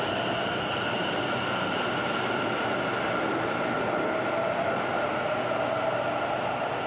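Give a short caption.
Tobu 50050-series electric train pulling out of an underground station and drawing away down the tunnel. Its running noise is steady.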